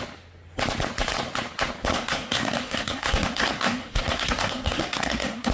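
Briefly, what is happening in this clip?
A 400-count strip of Vixen firecrackers going off in a long, rapid, unbroken string of sharp cracks.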